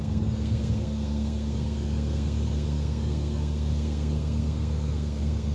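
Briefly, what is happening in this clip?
Car interior while driving on a wet road: a steady low drone of engine and tyre noise, with the engine note shifting now and then as the speed changes.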